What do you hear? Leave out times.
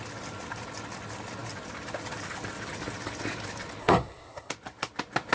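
Small jar of conductive silver paint shaken by hand, heard only as faint, even ticking.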